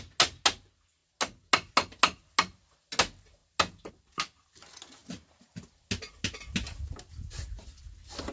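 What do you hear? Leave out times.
A run of sharp knocks, like hard strikes of a tool.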